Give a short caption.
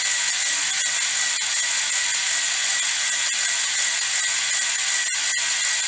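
LEGO Technic electric motor turning a plastic gear train, running with a steady whir.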